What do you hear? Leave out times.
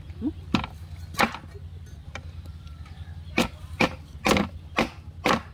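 A knife chopping sugarcane on a wooden board: sharp woody knocks, three spaced strokes.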